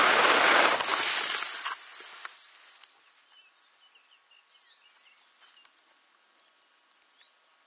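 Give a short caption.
Steady rushing wind noise on an Easyglider RC model glider's onboard camera in flight, with a faint steady hum in the first part.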